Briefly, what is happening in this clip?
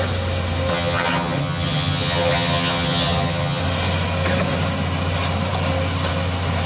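Case CX220C excavator's diesel engine running steadily under working load as the machine digs and swings, a continuous low drone with a steady higher whine over it. A few sharp knocks come through at scattered moments.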